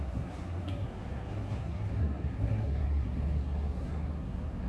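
Road traffic: cars driving past, a steady low rumble of engines and tyres.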